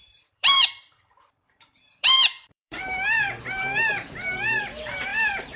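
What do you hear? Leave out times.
A series of animal calls.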